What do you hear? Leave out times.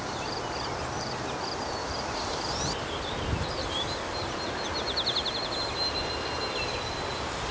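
Open-field ambience.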